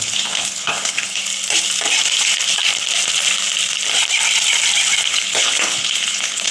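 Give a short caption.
Chopped ginger frying in hot sesame oil with mustard and fenugreek seeds in a steel pan.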